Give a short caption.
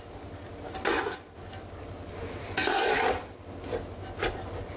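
Metal slotted spoon scraping and clinking against the sides and bottom of an aluminium pot as fried mince and onion are stirred, in short irregular strokes.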